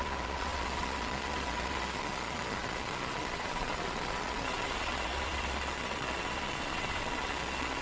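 Steady drone of an aircraft's engines and rushing air, heard from aboard the aircraft, with a low rumble that swells and fades a few times and a faint steady whine.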